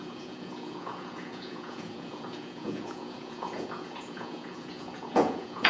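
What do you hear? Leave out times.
Ragdoll kittens scuffling and wrestling on a rug among wooden chair legs: soft scattered taps and rustles.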